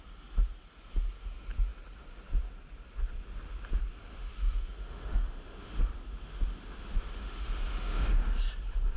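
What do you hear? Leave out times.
Surf and whitewater washing around a board.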